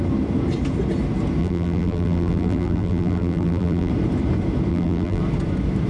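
Cabin noise of a taxiing Boeing 737-800: its CFM56-7B turbofan engines at taxi power, heard from inside as a steady low-pitched noise.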